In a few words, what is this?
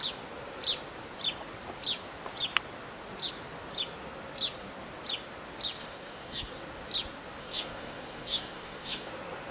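bird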